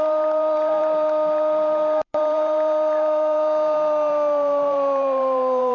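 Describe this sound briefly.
A Brazilian football commentator's drawn-out goal cry, one long held "gooool" on a steady pitch.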